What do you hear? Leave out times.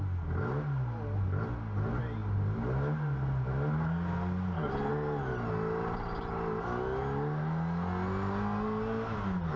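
Classic Mini rally car's four-cylinder A-series engine, heard from inside the cabin.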